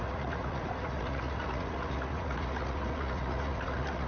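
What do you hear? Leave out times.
Pitbull-mix dog wet-chewing and mouthing raw pork.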